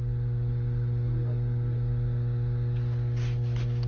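Steady low electrical hum with a few evenly spaced overtones over a low rumble, from the dam's power plant. A brief faint rustle comes about three and a half seconds in.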